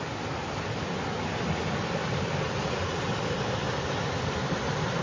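A small waterfall on a little stream cascading over rock ledges, giving a steady rush and splash of falling water.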